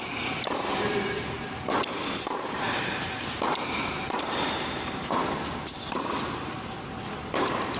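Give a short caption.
Tennis rally.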